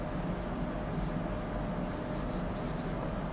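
Marker pen writing by hand on a whiteboard: a faint run of short, irregular strokes as a word is written out.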